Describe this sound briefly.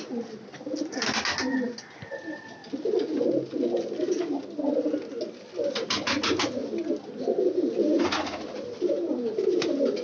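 Qasoori (Kasuri) jaldar pigeons cooing almost without pause, several birds calling over one another. Short bursts of sharp rattling break in several times.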